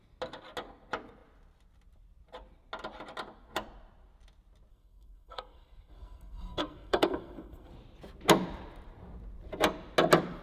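A wrench clicking and tapping on a metal brake-line fitting as its nut is tightened into a plastic bracket. The clicks come in several short clusters, the loudest in the second half.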